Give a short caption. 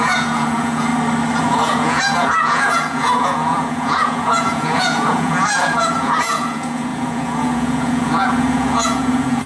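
A large flock of Canada geese on the ground: many birds honking, clucking and quarreling at once, in an overlapping, sporadic rhythm with no pause.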